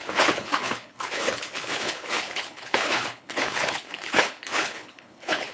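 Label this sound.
plastic bag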